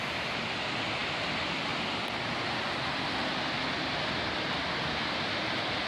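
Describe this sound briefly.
Iguazú Falls: the steady, unbroken rush of heavy water pouring down the cascades, a dense hiss with no let-up.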